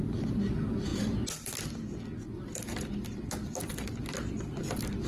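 Scissors cutting plastic gutter-guard mesh: a series of sharp, irregularly spaced snips and clicks starting about a second in, over a low steady hum.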